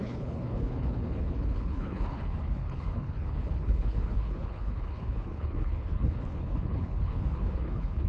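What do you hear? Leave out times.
Wind rumbling on the microphone.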